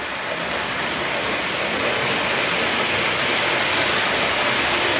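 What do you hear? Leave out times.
Clockwork motor of a Hornby wind-up 0-4-0 toy locomotive being wound.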